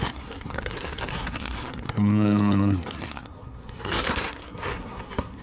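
Clothes rustling as they are sorted by hand, then a clear plastic bag crinkling as it is handled about four seconds in. About two seconds in, a loud steady buzzing tone lasts just under a second.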